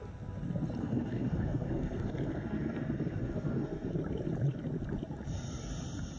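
Underwater ambient noise over a coral reef: a dense, crackling wash, with a higher hiss joining about five seconds in.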